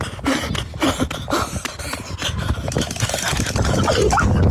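Running footsteps slapping on asphalt, with wind and handling rumble on a handheld phone microphone that builds from about three and a half seconds in, and short breathy vocal sounds.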